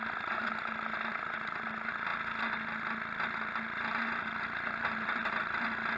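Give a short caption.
Maytag Model 72 twin-cylinder two-stroke washing-machine engine running steadily at an even pitch as it powers a homemade motor bicycle along. It is heard close up through a cheap action camera's microphone mounted beside the engine.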